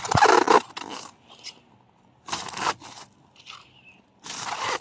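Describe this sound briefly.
Woven plastic sack rustling and scraping in three bursts as it is handled and cabbage heads go into it, the first and longest burst the loudest.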